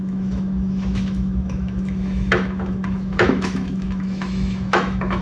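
Three sharp clicks and snaps from a table saw's power switch as its wire connectors are worked off with needle-nose pliers, over a steady low hum.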